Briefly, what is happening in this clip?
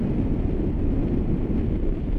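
Wind buffeting an action camera's microphone in paraglider flight.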